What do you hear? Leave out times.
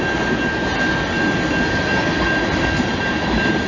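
CN freight train of tank cars and covered hoppers rolling past close by: a steady rumble and clatter of steel wheels on the rails, with a thin steady high whine through most of it.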